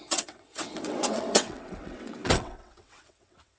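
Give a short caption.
Hot water pouring steadily from a pot into a French press.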